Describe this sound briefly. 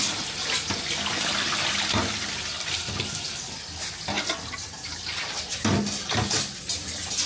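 Tap water running into a sink while hands wash under it, with a few sharp knocks of things handled at the sink.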